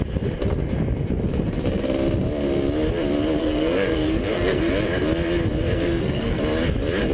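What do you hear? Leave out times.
1981 Husqvarna 430's two-stroke single-cylinder engine racing on a motocross track, heard from on board, its pitch rising and falling as the rider works the throttle through the bends and straights.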